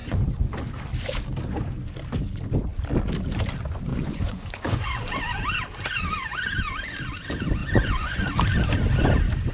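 Wind buffeting the microphone on open water, with water slapping against a kayak's hull and scattered knocks. From about halfway through, a wavering high chirping sound runs over it.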